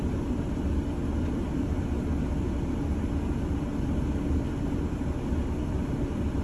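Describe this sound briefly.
Semi truck's diesel engine idling, a steady low rumble heard from inside the cab.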